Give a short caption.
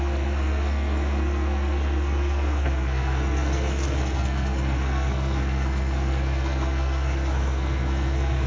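Caterpillar 931 track loader's diesel engine running steadily as the machine works.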